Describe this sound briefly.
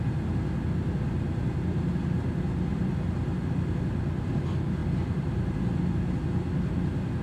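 Steady low machinery hum with a few faint steady tones over it, unchanging throughout, typical of a ship's running generators and engine-room machinery heard on deck.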